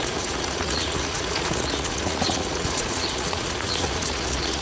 Chemin des Sablons, La Rochelle, France - Tagine cooking in the garden
Tagine cooking in the garden
ORTF DPA 4022 + Rycotte + Mix 2000 AETA + edirol R4Pro
Nouvelle-Aquitaine, France métropolitaine, France, 17 April, ~13:00